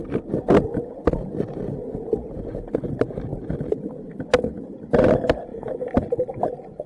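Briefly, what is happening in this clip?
Muffled underwater rumble picked up by a submerged camera, with irregular sharp clicks and scrapes of a metal pick against granite in a crevice while sniping for gold.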